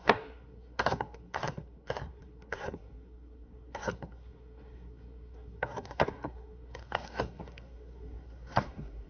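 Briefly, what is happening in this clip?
Garlic cloves chopped with a cleaver on a cutting board: sharp knocks of the blade on the board, coming in quick irregular runs with short pauses between.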